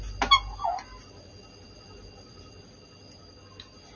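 A single click and a short faint squeak within the first second as the sawn-out amplifier board is handled. Then near silence with a faint, steady high-pitched whine.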